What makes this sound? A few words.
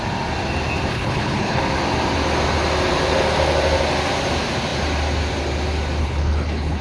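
train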